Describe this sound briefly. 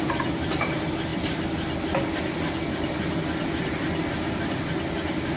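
Metal-turning lathe running with a steady hum, with a few sharp metallic clinks of tools and fittings.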